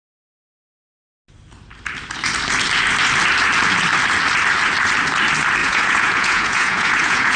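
Dead silence, then audience applause that starts about one and a half seconds in and quickly builds to steady clapping.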